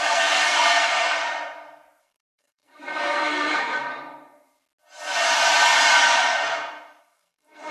Sound effects > Human sounds and actions
Breathing through long and narrow tube. Some delay and modulation added.